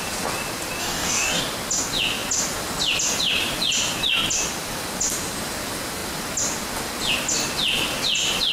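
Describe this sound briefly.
A songbird singing in woodland: a run of short high notes, each sliding sharply downward.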